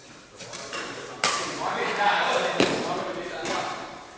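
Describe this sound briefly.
Badminton rackets striking a shuttlecock during a doubles rally: about five sharp strikes, spaced irregularly, each with a short echoing tail in the hall, with players' voices calling between the hits.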